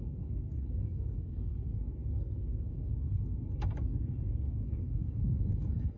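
Steady low rumble, with a few short clicks about three and a half seconds in and again near the end.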